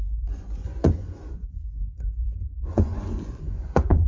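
Handling noise: a fleece sleeve rustling and brushing close to the microphone, in two stretches, with a few sharp knocks as a heavy sewing machine is shifted on the table.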